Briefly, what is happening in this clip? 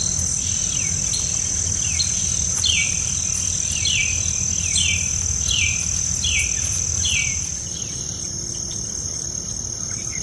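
Evening insect chorus: a steady high-pitched trill.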